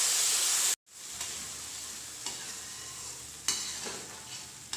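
Wet ground masala paste of tomato and cashew hitting hot ghee in a kadhai and sizzling loudly, cut off abruptly about a second in. Then a quieter steady sizzle as a slotted steel spoon stirs the paste, with a couple of sharp scrapes against the pan.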